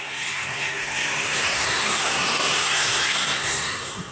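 Turbine-powered scale model Bell helicopter flying past: a steady turbine whine with rotor noise that swells to its loudest about three seconds in, then fades.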